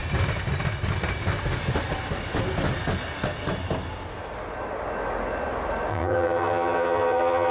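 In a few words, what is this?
train horn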